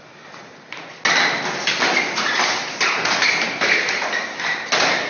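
Boxing gloves landing punches on helmets and bodies: a rapid, irregular flurry of thuds and taps that starts abruptly a little over half a second in and keeps going.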